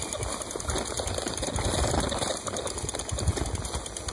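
Bicycle riding over a rough, overgrown grassy trail: tyres swishing through the grass, with a busy, irregular rattle and clatter of the bike over the bumps.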